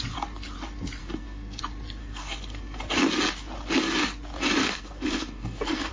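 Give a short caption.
Freezer frost being crunched and chewed in the mouth, close to the microphone.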